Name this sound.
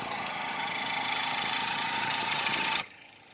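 post driver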